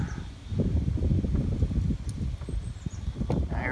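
Wind buffeting the microphone: an irregular low rumble that comes and goes, with no steady pitch.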